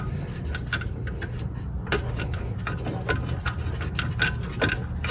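Light, irregular metallic clicks and taps, about two or three a second, from a front brake caliper and its mounting bolt on a 2019 BMW X3 M40i as the caliper is held over the rotor and lined up for its bolts, with one sharper click about a second in. A steady low hum runs underneath.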